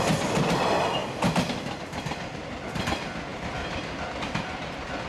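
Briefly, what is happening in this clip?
A 381 series limited express electric train runs past close by, its wheels clattering in a rhythm over the rail joints.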